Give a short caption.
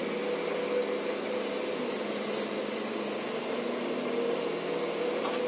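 Train in motion heard from on board: a steady running hum with engine tones that drift slowly in pitch, and a few faint clicks from the wheels on the rails.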